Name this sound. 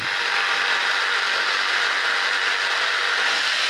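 power tool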